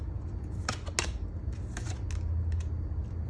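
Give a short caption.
Tarot cards being shuffled by hand.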